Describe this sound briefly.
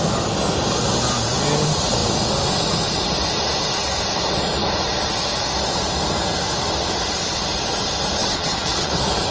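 Oxy-fuel brazing torch flame burning steadily as it heats a copper line's joint into a filter drier for silver brazing.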